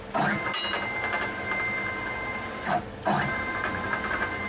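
Workbee CNC router's stepper motor driving the gantry along its 1.5 m, 8 mm lead screw: a steady motor whine over a fine rattle, with louder clattering knocks about half a second in and again about three seconds in. The long lead screw is whipping, which the owner puts down to the screw buckling under compression.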